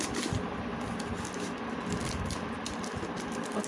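Scissors cutting along the taped edge of a plastic courier mailer: a string of short, irregular snips.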